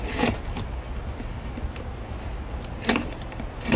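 Cardboard shipping box being worked open by hand: a soft rustle of the flaps and tape, then a small click about three seconds in and a sharp knock just before the end. A low steady rumble runs underneath.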